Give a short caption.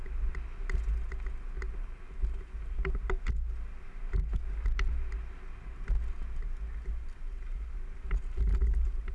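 A mountain bike rattling and clattering down a rough dirt trail, with many sharp knocks as the tyres hit rocks and roots, under a heavy low rumble of wind buffeting the microphone.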